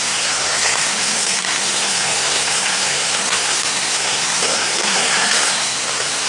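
Wildfire burning through dry brush and trees: a steady hissing roar of flame with scattered sharp crackles and pops, the loudest two about three and three and a half seconds in.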